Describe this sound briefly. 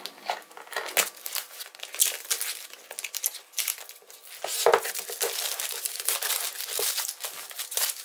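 Clear plastic shrink-wrap crinkling and tearing in bursts as hands peel it off a cardboard box, with quieter stretches of the box being handled in between.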